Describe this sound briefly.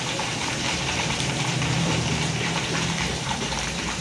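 Chicken pieces frying in hot oil in a wok, a steady sizzle.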